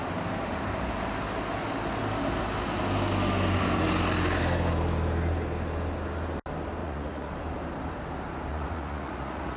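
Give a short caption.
Road traffic: motor vehicle engines running under a steady rumble.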